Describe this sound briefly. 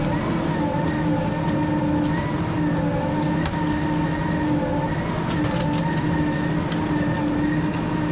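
Weiler S340 skidder running steadily under load while dragging a grapple-load of logs: a continuous engine drone with a high, slightly wavering whine over it, and scattered faint snaps.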